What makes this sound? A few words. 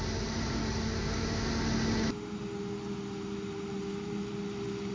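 machine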